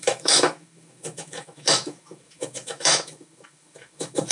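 Large kitchen knife cutting through a kabocha squash and knocking down onto a wooden cutting board: four sharp knocks at roughly even intervals, with softer clicks between them.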